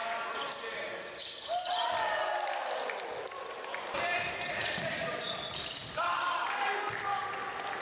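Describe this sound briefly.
Basketball game in a sports hall: the ball bouncing on the court among short impacts, with players' voices calling and shouting throughout.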